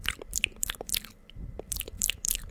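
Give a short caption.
Close-up ASMR mouth sounds right at the microphone.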